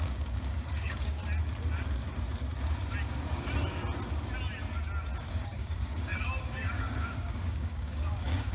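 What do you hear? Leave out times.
Vintage gasser drag cars' engines running at the starting line.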